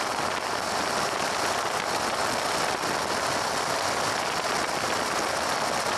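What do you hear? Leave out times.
Steady, loud rush of slipstream wind and engine noise in the open cockpit of a Stearman PT-13 biplane in flight, an even roar with no change in pitch or level.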